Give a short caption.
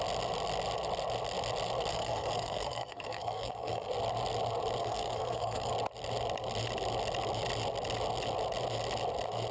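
Steady rush of wind and tyre-on-road noise picked up by a bicycle-mounted camera riding in a racing bunch.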